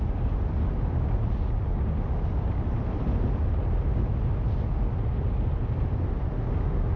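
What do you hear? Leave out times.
Steady wind rushing over the microphone, with a low road rumble from a moving car.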